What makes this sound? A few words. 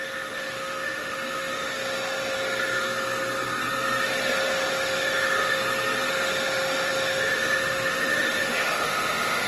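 vacuum cleaner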